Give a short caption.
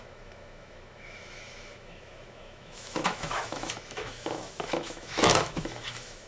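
A cardboard trading-card box being handled and turned in the hands: rubbing and scraping against the hands.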